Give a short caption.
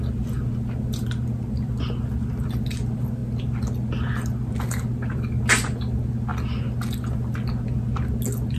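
Close-up mouth sounds of soft sweet bread being chewed: faint wet smacks and small clicks, scattered irregularly, over a steady low hum.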